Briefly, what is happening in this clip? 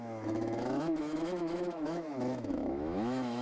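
Honda CR85 two-stroke dirt bike engine revving up and down as it is ridden.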